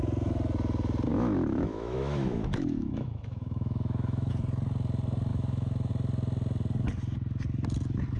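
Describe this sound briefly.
Husqvarna enduro dirt bike engine running under load on a trail ride.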